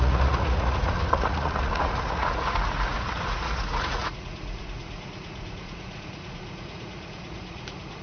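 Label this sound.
truck engine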